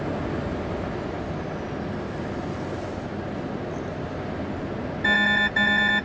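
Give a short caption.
A Volvo FH truck and a car driving past on a wet road.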